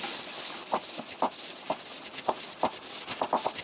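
Floor pump (track pump) being worked in quick strokes to inflate a bicycle tyre: faint rubbing of the plunger with a light click or knock about twice a second.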